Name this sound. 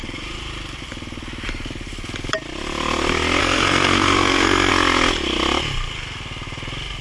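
dirt bike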